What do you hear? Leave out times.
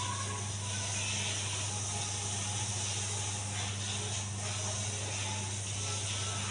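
Water spraying from a handheld bidet sprayer onto a ceramic tile floor, rinsing off suds.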